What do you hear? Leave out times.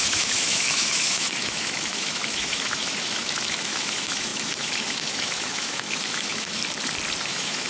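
Chicken thighs and sliced onion sizzling in oil in a frying pan, with fine crackles throughout.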